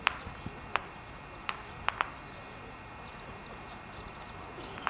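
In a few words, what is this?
outdoor ambience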